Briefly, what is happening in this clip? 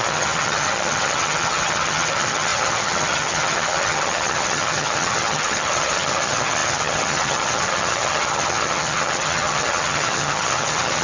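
Shallow river water rushing steadily over a low rocky weir.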